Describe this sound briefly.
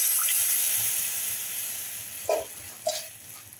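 Water added to a hot pan of oil-fried spices, sizzling and hissing loudly.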